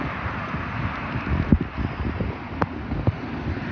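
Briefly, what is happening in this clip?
Steady outdoor background noise with wind on the microphone, broken by a few sharp knocks and clicks.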